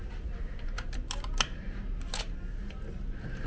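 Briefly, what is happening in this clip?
Several sharp clicks from a ship's cabin door lock and handle as the door is unlocked and opened.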